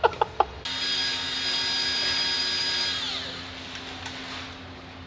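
An electric power tool's motor whirring at full speed with a steady whine, then winding down with a falling pitch once it is let off.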